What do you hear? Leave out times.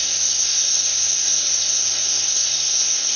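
Homemade wide-cut bandsaw mill sawing through a red oak crotch log: a steady high hiss of the band blade in the cut.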